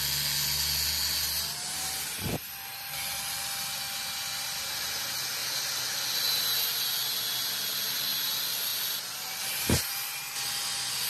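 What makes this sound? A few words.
angle grinder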